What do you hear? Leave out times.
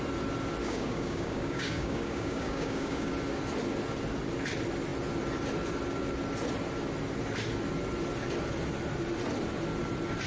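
Lavash bakery machinery, the dough sheeter and conveyor oven, running with a steady drone and hum.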